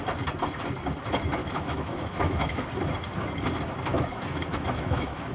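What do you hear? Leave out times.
Miele W2241 washing machine tumbling the laundry during the wash phase: a churning rumble of the drum turning with wet washing.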